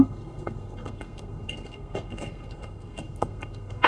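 A spoon stirring food as it browns in a pan, making light, irregular clicks and taps against the pan.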